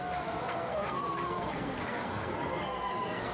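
Outdoor crowd chatter: many people talking at once, faint and indistinct, with no single voice standing out.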